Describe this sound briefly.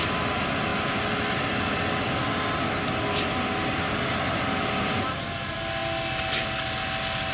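Concrete boom pump truck running under load.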